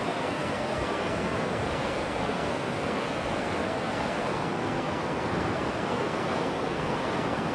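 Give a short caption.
Fast-flowing mountain water rushing steadily, like a torrent or waterfall, with no breaks or separate events.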